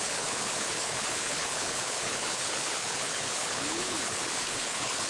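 Waterfall pouring steadily, a constant even rush of falling water.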